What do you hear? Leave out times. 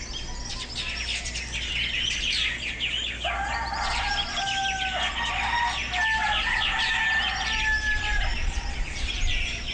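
Morning outdoor ambience: many small birds chirping continuously, with a rooster crowing several times over them and a low steady rumble beneath.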